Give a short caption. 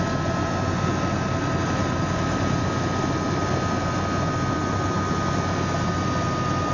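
Helicopter engine and rotor heard from inside the cabin: a steady low rotor drone with a constant high whine over it.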